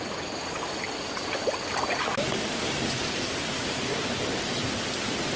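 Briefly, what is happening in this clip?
Steady hiss of flowing stream water.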